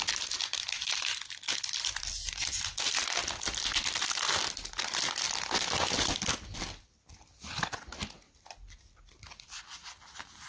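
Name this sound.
card pack wrapper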